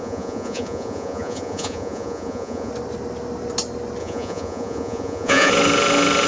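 A few light clicks and knocks as a used sanding belt is fitted to a 2x72 belt grinder. About five seconds in, the grinder comes in loud and steady, with a whine that holds one pitch, sanding small metal pieces clean for welding.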